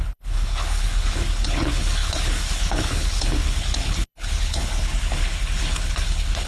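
Rat meat sizzling and spitting in a pan of coconut-water braise, with scattered sharp pops: the liquid is cooking off and the meat is browning. The sound breaks off twice for an instant.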